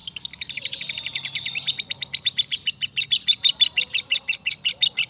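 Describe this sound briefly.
Male lovebird singing 'ngekek', the long lovebird chatter: a fast, unbroken run of shrill, evenly spaced notes.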